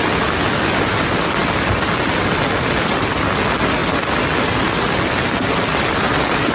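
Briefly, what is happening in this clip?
Steady rain falling.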